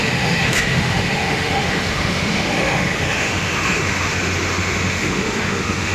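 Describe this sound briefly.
Steel-drum road roller's diesel engine running steadily as it compacts freshly laid asphalt.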